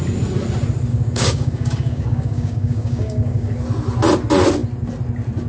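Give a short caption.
A steady low rumble.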